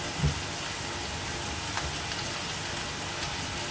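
Hand rubbing and kneading powdered semolina and sugar with ghee in a steel bowl: a soft, steady grainy rustle, with one dull knock about half a second in.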